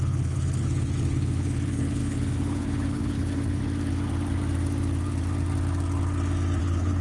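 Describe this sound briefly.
Honda VFR800's V4 engine idling steadily, with no revving.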